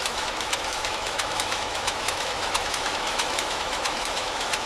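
Steam-driven weaving shed machinery: power looms clacking sharply several times a second over the steady din of the line shafting, belts and bevel gears driven by the mill's steam engine.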